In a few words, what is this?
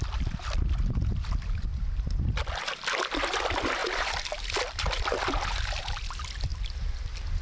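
water splashing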